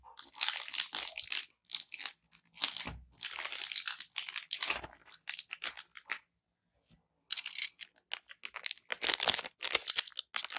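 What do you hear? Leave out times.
Clear plastic packaging being handled and torn open: crinkling and rustling in irregular bursts, with a few dull knocks.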